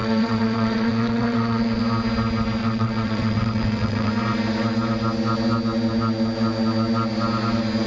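Electric motor and propeller of a small radio-controlled aircraft, heard from its onboard camera, running at steady speed in flight: a loud, even hum with many overtones. Near the end a short rush of noise cuts in.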